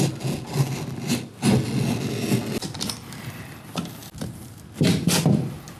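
Stanley knife blade scoring through GIB plasterboard, in uneven scraping strokes along the cut line, with a louder stroke about four and a half seconds in.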